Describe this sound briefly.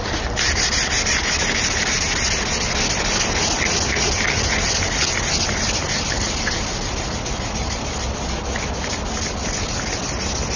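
A hand-held abrasive block rubbed back and forth along the flat of a steel kitchen-knife blade clamped in a vise, a continuous scratchy sanding sound: hand-finishing the blade surface.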